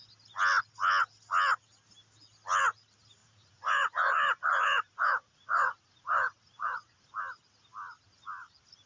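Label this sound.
bird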